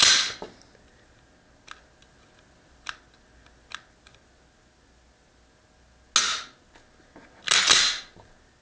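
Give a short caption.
The action of an unloaded Glock 19 Gen 4 9mm pistol being worked by hand, with the slide racked and the striker trigger dry-fired and let out to its reset.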